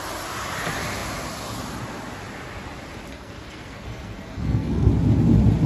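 Rain falling steadily, then about three-quarters of the way in a loud, low rumble of thunder breaks in and keeps rolling.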